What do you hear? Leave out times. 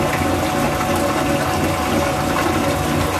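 KitchenAid Superba KAWS850LT1 top-load washer draining: the drain pump runs steadily with a faint whine while the wash water empties out of the tub.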